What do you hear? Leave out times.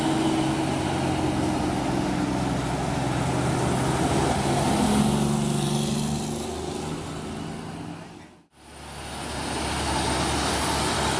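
Diesel engines of heavy trucks pulling uphill as they pass one after another, with steady engine drone throughout.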